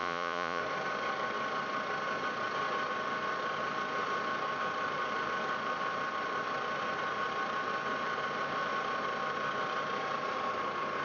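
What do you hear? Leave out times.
Lodge & Shipley engine lathe running under a facing cut, the tool taking a light pass across the face of a flange held in the chuck.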